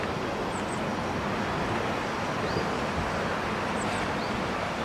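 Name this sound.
steam locomotive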